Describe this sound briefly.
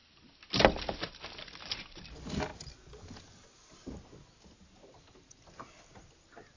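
Splashing and knocks in and against a kayak as a freshly caught redhorse flops about and is handled.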